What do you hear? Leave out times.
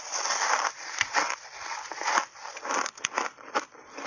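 Ice crunching in the mouth: a block of ice with frozen mixed berries, coated in matcha powder, bitten and chewed, giving a dense run of irregular sharp cracks and crunches.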